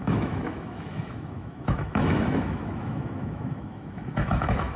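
Professional aerial firework shells bursting overhead: two big booms, about a third of a second in and about two seconds in, each trailing off in an echoing rumble, then a quick cluster of smaller pops near the end.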